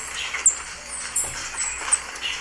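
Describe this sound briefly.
Green thorntail hummingbird calling: thin, very high chip notes, some sliding down in pitch, given irregularly, several in quick succession at times.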